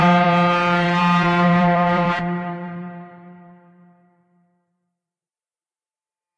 Truck Horn Long Length
I created this big truck sound by tunning a virtual electric guitar program. I feel it sound more good for horror genre. Its all free enjoy.
FREE
Big-Truck, Press-Horn, Transport, Truck, Long, Semi-Truck, Longer, Big, Trucker